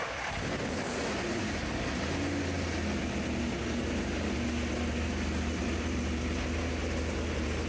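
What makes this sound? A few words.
race car engine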